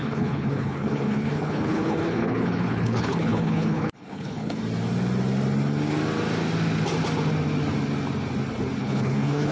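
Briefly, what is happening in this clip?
A B8.5 Audi S4's supercharged 3.0-litre V6, tuned for exhaust pops and crackles, heard from inside the cabin. Its note climbs repeatedly under light acceleration and falls back when the throttle lifts, with sharp crackles on the overrun.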